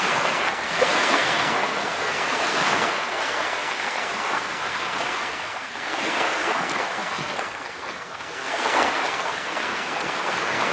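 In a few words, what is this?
sea waves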